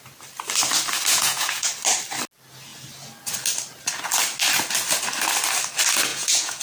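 A plastic fertiliser sachet crinkling and rustling in the hands as powder is shaken out of it into a syringe. The sound is faint, an uneven run of small crackles, broken by a short gap about two and a half seconds in.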